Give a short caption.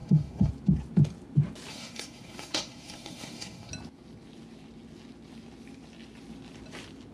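Kitchen handling of sweet potato gnocchi dough.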